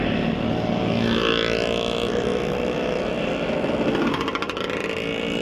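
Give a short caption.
A long line of motor scooters riding past one after another. Each engine note rises and falls in pitch as it goes by, with a few cars among them.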